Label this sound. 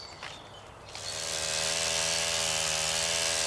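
hedge trimmer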